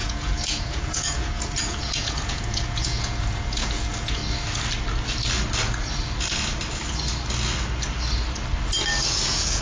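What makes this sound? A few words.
cutlery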